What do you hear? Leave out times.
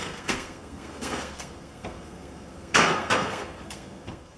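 Kitchen clatter of a metal baking tray and cookware being handled at the stove: a string of knocks and clanks.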